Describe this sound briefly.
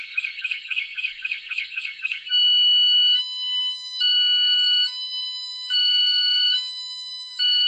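KCMYTONER vibration-sensing bike alarm going off, set off by the bicycle being moved.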